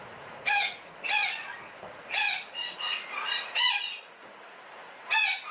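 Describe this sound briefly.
A betet parakeet (Psittacula) giving a long 'ngekek' chattering run of loud, harsh squawks, coming in quick clusters of two to four calls with short pauses between.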